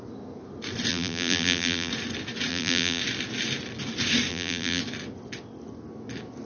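Small silver metal charms being stirred by hand in a glass dish: a dense jingling rattle of many metal pieces starting about half a second in and lasting about four and a half seconds, then a few separate clinks as individual charms are picked out.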